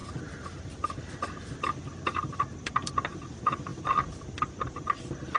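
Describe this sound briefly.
Oil filter being spun off by hand, with light scraping and clicks, while engine oil trickles and drips down into the drain pan.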